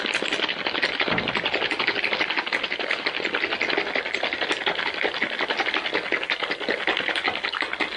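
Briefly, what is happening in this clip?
Freeze-dried smoothie pouch being shaken hard to mix powder and water.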